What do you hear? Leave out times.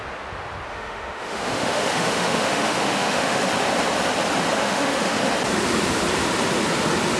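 Rushing water of a small rocky stream and waterfall.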